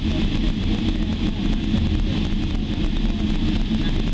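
Steady low cabin rumble of a jet airliner taxiing, its engines running and its wheels rolling on the taxiway, heard from inside the passenger cabin.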